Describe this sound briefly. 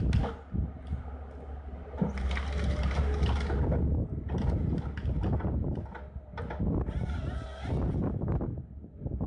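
Wheeled forestry harvester processing a felled noble fir: its diesel engine runs steadily under load while the harvester head feeds the stem through, snapping and crackling off branches in irregular bursts.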